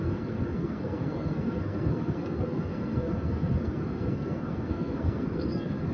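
Airbus A320 passenger-cabin noise in flight: a steady low rumble of engine and rushing air, heard from a window seat over the wing, with a faint steady high tone.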